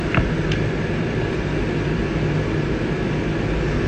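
Low, steady room noise, a hum and hiss, with a faint tap about half a second in as a trading card is handled on the table.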